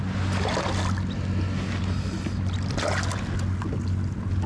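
Water splashing and sloshing around a fishing kayak, with a few short louder splashes over a steady low hum.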